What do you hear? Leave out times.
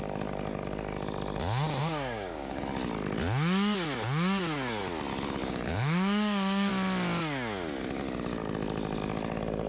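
Small Stihl chainsaw idling.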